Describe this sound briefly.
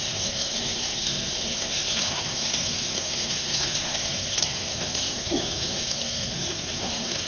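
Soaked rice frying in ghee in a pan over a lowered flame: a soft, steady sizzle with a few faint clicks.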